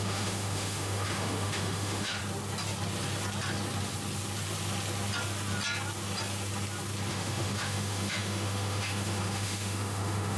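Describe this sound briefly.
Shrimp pancake batter frying in oil on a flat griddle: steady sizzling with many small scattered crackles and pops over a steady low hum.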